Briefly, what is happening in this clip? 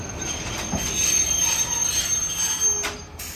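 A train approaching.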